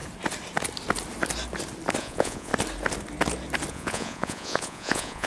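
Footsteps of a person running on a paved street, about three strides a second, over a low rumble.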